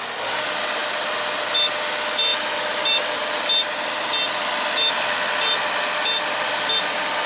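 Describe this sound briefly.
Kubota ER470 combine harvester's diesel engine running as the machine travels on its crawler tracks.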